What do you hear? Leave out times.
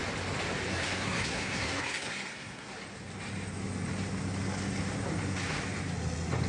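Cat excavator's diesel engine running steadily while its demolition grapple tears into the building, with crunching and scraping of debris and metal roofing.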